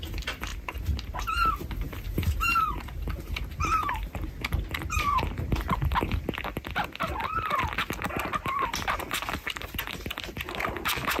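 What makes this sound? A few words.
kitten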